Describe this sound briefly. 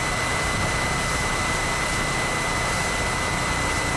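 Steady background hiss with a low hum and a thin, constant high-pitched whine: room tone and recording noise.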